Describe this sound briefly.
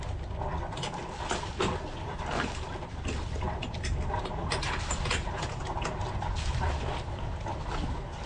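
Knocks, clicks and clatter of deck work as a sailing yacht's mooring lines are cast off, over a steady low rumble.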